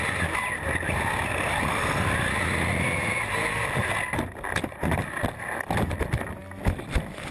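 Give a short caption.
Onboard sound of an electric RC truck driving: the brushless motor's whine rising and falling with the throttle over drivetrain and tyre noise.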